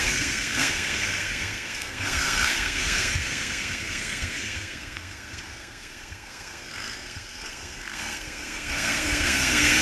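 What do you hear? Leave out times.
Suzuki DR-Z400E single-cylinder four-stroke dirt bike engine running under way, its revs rising and falling several times as it accelerates through the gears. A low rush and scattered knocks and clatter run underneath.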